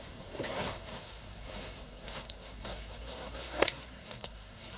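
Fabric rustling close up: a camouflage fleece jacket being handled and rubbing at close range, in short scrapes, with one sharp click a little before the end.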